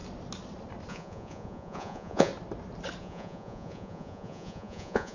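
Trading cards in plastic sleeves and wrappers being handled: faint rustling with a few light clicks, the sharpest about two seconds in and another near the end.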